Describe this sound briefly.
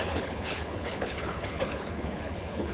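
Freight train tank wagons rolling past, their wheels clattering over the rail joints with many sharp clicks over a steady rumble.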